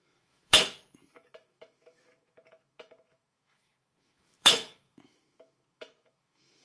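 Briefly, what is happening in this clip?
Hand hammer striking a hand-held punch to drive it through a red-hot steel round bar over a slotted bolster on the anvil, each blow a sharp metallic strike with a short high ring.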